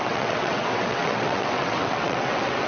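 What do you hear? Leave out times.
Water falling from a large statue fountain's cascades, splashing in a steady, unbroken rush.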